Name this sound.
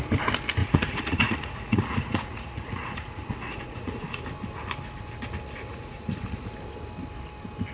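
horse hooves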